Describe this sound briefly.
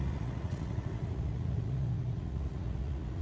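Delivery truck's engine and road noise heard from inside the cab as it drives slowly into a tunnel entrance: a steady low rumble.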